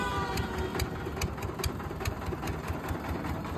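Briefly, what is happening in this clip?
Motorized sugarcane juice crusher running steadily, its rollers crushing cane stalks with dense crackling over the machine's drone.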